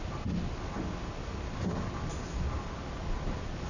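Laundry being moved by hand between the machines: a few dull thumps and rustles as wet clothes are pulled out and dropped, the first just as it begins and another about one and a half seconds in, over a steady low room hum.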